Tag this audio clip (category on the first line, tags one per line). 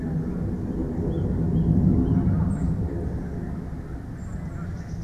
Soundscapes > Nature
soundscape
raspberry-pi
weather-data
Dendrophone
artistic-intervention
data-to-sound
natural-soundscape
field-recording
modified-soundscape
phenological-recording
nature
alice-holt-forest
sound-installation